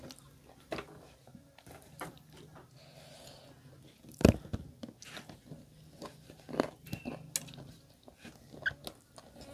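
People chewing and biting food at close range, with scattered short sharp bites and clicks; the loudest bite comes about halfway through, with another strong one a little later.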